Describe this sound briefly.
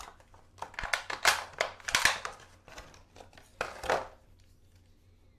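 Clear plastic blister packaging crackling and clicking as it is handled and a toy is pulled out of it.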